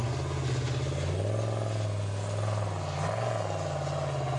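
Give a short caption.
Formula Offroad buggy's engine revving in repeated bursts as it climbs steep sand, its pitch rising and falling with the throttle.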